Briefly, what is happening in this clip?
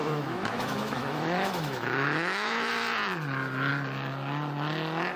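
Rally-prepared Subaru Impreza WRX STI's EJ20 Spec C flat-four with equal-length headers and a twin-scroll turbo, revving up and down several times as the car slides past.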